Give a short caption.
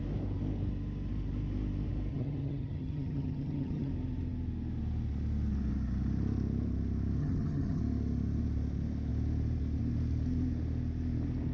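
A motor engine running steadily, its note wavering up and down a little as its speed changes.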